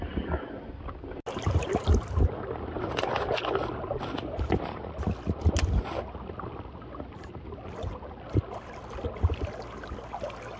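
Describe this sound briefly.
Shallow creek water running, with scattered splashes and knocks from wading.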